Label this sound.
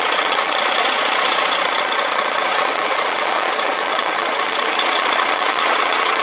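bus engine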